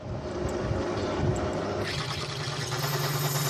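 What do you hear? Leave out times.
Low-speed electric drill running a carbide-tipped bit into a stainless steel knife blade.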